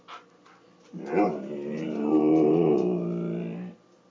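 Siberian husky 'talking': one long, drawn-out moaning vocalisation of nearly three seconds, starting about a second in and wavering slightly in pitch. It is the dog's demand for food.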